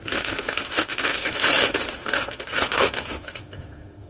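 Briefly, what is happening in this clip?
Plastic wrapping crinkling and tearing as a small package is handled and pulled open by hand.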